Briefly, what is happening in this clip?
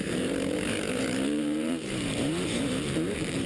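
Motocross bike engine at race pace, revving up and down over and over through throttle and gear changes.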